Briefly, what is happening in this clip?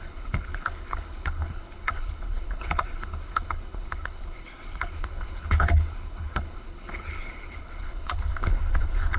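Scattered knocks, taps and scuffs of a climber's hands and shoes on the holds and wall, picked up through a helmet-mounted GoPro's housing.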